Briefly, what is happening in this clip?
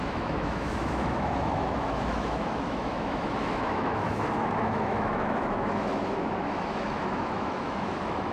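Steady road traffic on a rain-wet street, a continuous wash of tyre and engine noise that swells and eases gently as vehicles pass.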